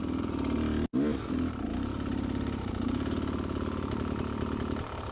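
Dirt bike engine blipped and revved at low speed, the pitch rising and falling near the start and again just after the sound cuts out for an instant about a second in, then running steadily at low revs.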